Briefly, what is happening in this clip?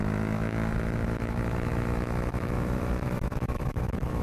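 Motorcycle engine running at fairly steady revs while riding.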